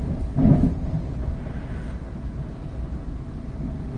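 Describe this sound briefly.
Cabin running noise of a Class 350 Desiro electric multiple unit in motion: a steady low rumble from wheels on rail, with a few heavier thumps and a couple of sharp clicks along the way.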